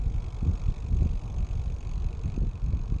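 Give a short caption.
Wind buffeting the microphone of a camera on a moving road bike: a loud, gusty low rumble that rises and falls.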